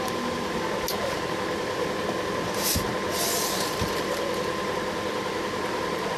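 Steady room hum, with a sharp click about half a second in and a short crinkle of plastic transfer film about two and a half seconds in, as vinyl letters are handled.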